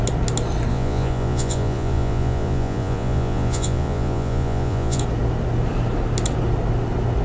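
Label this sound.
computer mouse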